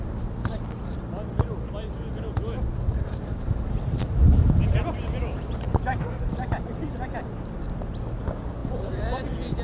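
A football being kicked during play: a few sharp, separate thuds, with faint shouts from players across the pitch in between.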